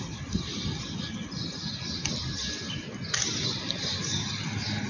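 Outdoor street ambience picked up by a phone microphone: a steady low rumble of distant traffic, with faint high bird chirps and a couple of small clicks around the middle.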